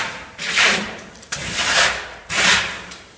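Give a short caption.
Steel trowel scraping mortar across sibit (aerated concrete) blocks in a run of repeated short strokes.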